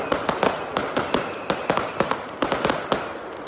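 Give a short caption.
Fireworks display going off in a dense barrage.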